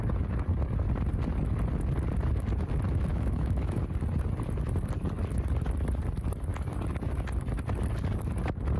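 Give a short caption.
Strong wind buffeting the microphone: a loud, steady rumble with constant crackling.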